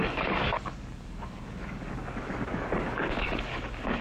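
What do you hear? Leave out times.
Horses' hooves beating on a dirt trail at a run.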